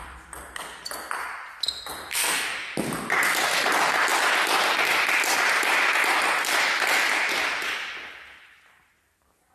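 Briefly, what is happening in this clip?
Table tennis rallies: the celluloid ball clicks sharply off rubber bats and the table, in quick runs of strokes with short pauses between points.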